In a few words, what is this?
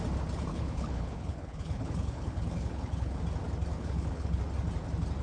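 car engine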